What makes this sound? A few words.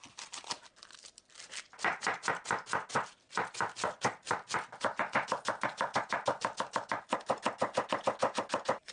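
knife chopping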